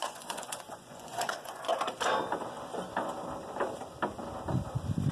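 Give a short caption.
A wooden shipping crate being taken apart by hand: a series of sharp wooden knocks and clatters as its boards and frame come loose.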